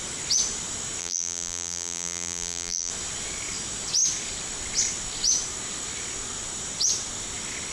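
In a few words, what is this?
bird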